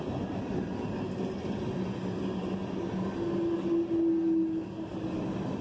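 Coal cars of a CSX freight train rolling past: a steady rumble and clatter of wheels on rail. A steady high tone rises out of it for about two seconds midway, as the last cars go by.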